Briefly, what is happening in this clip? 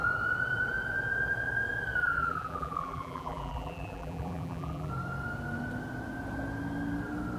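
A distant siren wailing in slow rising and falling sweeps, three cycles in all, heard faintly.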